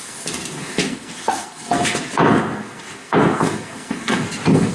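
Irregular knocks and clunks, about nine in five seconds, as a large glass panel is pushed and shifted into place against a wall on wooden blocks.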